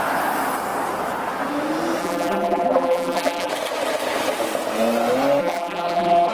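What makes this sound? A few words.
car exhaust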